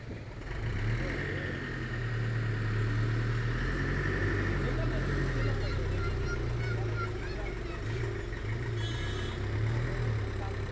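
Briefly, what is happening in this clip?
A heavily loaded truck's diesel engine running as the truck pulls away under load.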